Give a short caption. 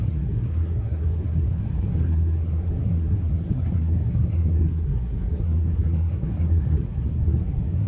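Steady low rumble of engine and airflow noise inside an airliner cabin during its descent to land.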